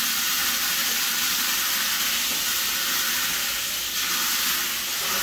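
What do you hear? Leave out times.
Hot ghee with cumin seeds poured onto haleem as a tadka, hissing and sizzling loudly as it hits the dish.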